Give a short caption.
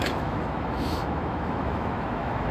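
Steady road traffic noise from a busy main road, an even rushing hum of passing vehicles.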